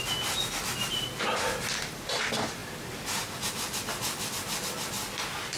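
Small sponge roller rubbing acrylic paint across a canvas in a series of short scratchy strokes, the loudest about two seconds in.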